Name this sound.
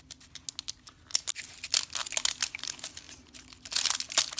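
plastic wrap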